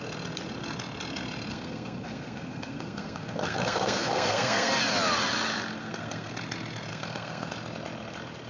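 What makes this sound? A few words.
chainsaw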